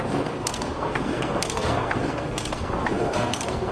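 1925 Otto 175 hp natural-gas engine running, a dense mechanical clatter from its valve gear and running parts with sharp clicks about once a second.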